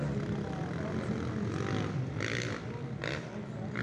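Motocross dirt bike engines running and revving on the track, a buzzing drone that rises and falls in pitch, with crowd chatter and three short bursts of noise in the second half.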